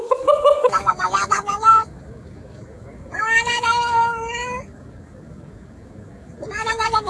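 Cats meowing: a quick run of short chirping meows that rise in pitch, then one long drawn-out meow, and a shorter meow near the end.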